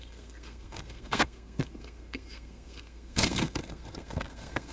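Mouth sounds of chewing a bite of toasted sub sandwich: scattered sharp crunches and crackles, with a louder cluster about three and a half seconds in.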